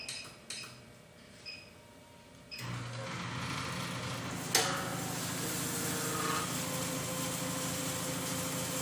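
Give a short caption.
A few faint clicks.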